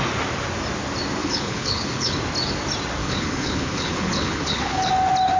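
A bird repeating a short high two-part chirp about three times a second. Near the end a steam locomotive whistle sounds one steady note for about two seconds, louder than the bird.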